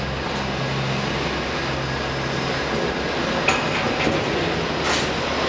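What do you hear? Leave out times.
Steady mechanical rumble and low hum of a ship-to-shore container gantry crane's machinery, heard from up in the crane.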